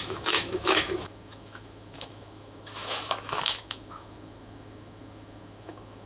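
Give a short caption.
Salt-and-pepper grinder being twisted: two bouts of rapid crunchy clicking.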